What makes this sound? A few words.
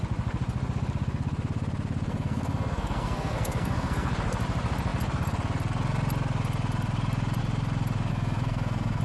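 motorcycle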